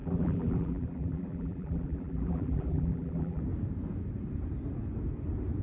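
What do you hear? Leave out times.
New York City subway train running at speed over the Williamsburg Bridge, heard from inside the car: a steady, loud rumble of wheels on rail.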